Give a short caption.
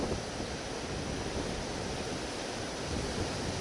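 Wind buffeting the camera's small built-in microphone over sea waves washing against the rocks: a steady rushing noise.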